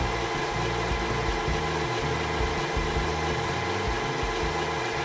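Cordless drill running steadily, turning the glass-faced wooden sharpening disc: an even motor hum and whir that holds the same pitch throughout.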